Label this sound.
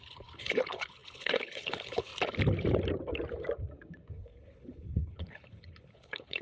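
swimming splashes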